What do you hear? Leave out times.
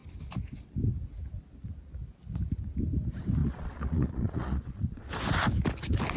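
Handling noise from a hand-held phone camera: irregular rustling and knocks as it is moved about close to the ground.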